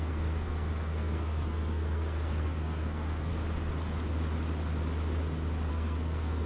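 Boat motor running steadily as the boat cruises along, a constant low hum with water and wind noise over it.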